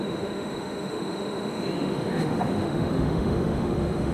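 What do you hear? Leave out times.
Stadler FLIRT electric multiple unit creeping slowly into a station: a steady low hum and rolling noise with a faint steady tone and a couple of faint clicks.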